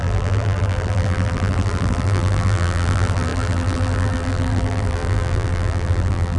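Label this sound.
backhoe engine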